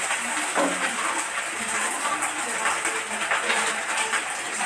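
Fried rice frying in a pan, a steady sizzle with the spatula scraping and clacking against the pan as it is stirred.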